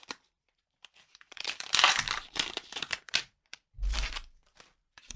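Foil booster-pack wrapper crinkling and tearing as the pack is pulled open and the cards slid out, in several short rustling bursts after a moment of near quiet. Two dull bumps of handling follow near the end.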